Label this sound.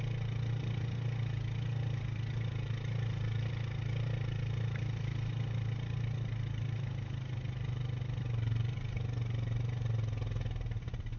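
ATV engine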